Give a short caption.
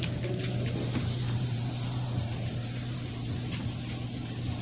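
Steady low hum and hiss of room noise, with a few light taps and scuffles from a miniature pinscher puppy and a cat tussling on a hard floor.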